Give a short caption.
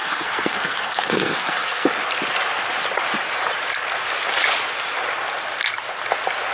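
Steady outdoor background hiss with a few scattered light clicks and knocks.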